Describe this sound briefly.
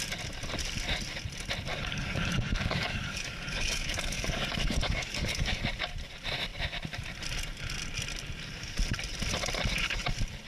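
Mountain bike riding fast down a dirt and gravel singletrack: tyres running over the trail with a steady low rumble, and frequent sharp knocks and rattles from the bike over bumps.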